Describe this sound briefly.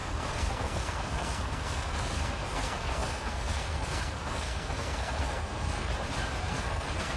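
Freight train wagons, grain hoppers giving way to tank cars, rolling steadily past: a continuous rumble of wheels with rhythmic clickety-clack over the rail joints.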